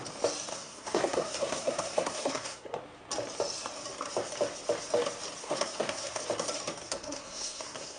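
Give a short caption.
Wire whisk beating thick custard cream fast in a stainless steel bowl, its wires scraping and rattling against the metal in rapid strokes, with a few brief pauses.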